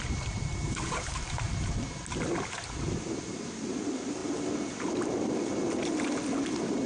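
Water splashing and sloshing at the surface as a hooked grass carp is played in toward a landing net, louder from about four and a half seconds in, with wind rumbling on the microphone.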